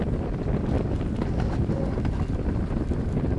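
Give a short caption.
Wind rushing over the microphone, with the low rumble of an alpine coaster sled's wheels running fast along its steel tube track. A few faint clicks sit on top.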